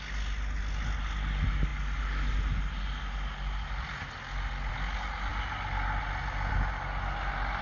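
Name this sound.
truck engine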